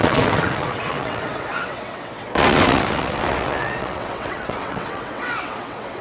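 Aerial firework shells bursting: two booms in quick succession at the start, then a louder boom a little under two and a half seconds in, each dying away over about a second.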